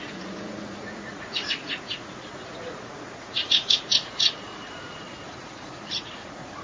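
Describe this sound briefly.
Fieldfare calling in quick chattering notes.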